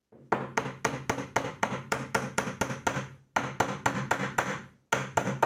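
Mallet tapping wooden dowel pins down into holes in a plywood block, quick knocks about four half a second in three runs with short pauses between.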